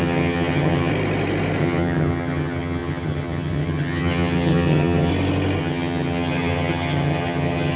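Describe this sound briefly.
Heavy diesel engine of earthmoving equipment working under load.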